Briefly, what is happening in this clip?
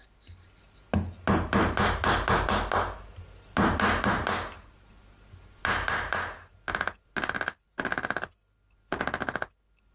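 A hand woodworking tool cutting wood in short repeated strokes, each stroke a brief rasping scrape, with pauses between runs of strokes while waste is cut out of a wooden board.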